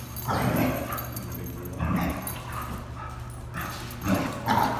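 Dogs vocalizing in about four short bouts a second or so apart.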